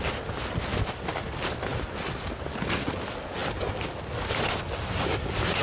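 Two people in wading boots walking over a dry river-cobble gravel bar: a continuous run of irregular crunching steps on loose stones.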